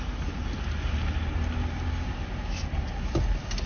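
Steady low rumble inside a car cabin, the engine and road noise of the car as it drives, with a couple of faint clicks near the end.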